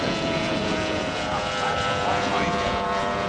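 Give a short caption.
Engine and propeller of a scale radio-control Cessna model airplane in flight, a steady drone whose pitch drifts slightly as the plane passes.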